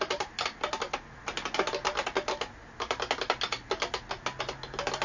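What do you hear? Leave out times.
Typing on an IBM 5251 beam spring keyboard.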